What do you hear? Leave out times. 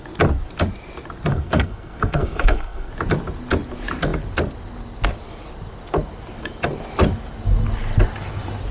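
Hand-cranked hose reel on a battery sprayer cart being wound in.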